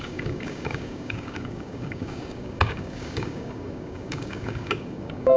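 Sparse computer keyboard key presses and clicks, with one sharper click about two and a half seconds in. Near the end a ringing chord of several notes starts suddenly and fades away.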